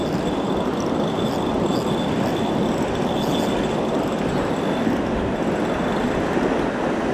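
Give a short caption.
Mountain river white water rushing over rocks, loud and steady.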